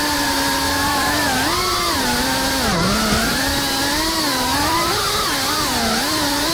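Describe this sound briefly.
Whine of a GEPRC CineLog35 FPV cinewhoop's brushless motors and ducted propellers in fast flight, the pitch rising and falling with the throttle. The pitch drops sharply several times where the throttle is chopped.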